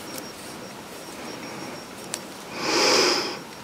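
A short sniff, a breath drawn in through the nose, about three seconds in. Before it come a few faint soft ticks.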